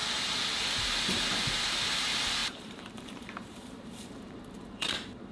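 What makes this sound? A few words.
hiss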